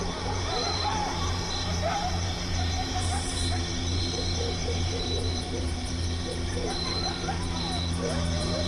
Soundscapes > Nature
pack of coyotes freak out as a plane flies overhead
A pack of coyotes bark and howl as a low-flying plane cruises by overhead. Recorded with a Zoom H5, cleaned up a little in FL Studio.
coyotes, barking, howling, soundscape, drone, plane, pack, nature, field-recording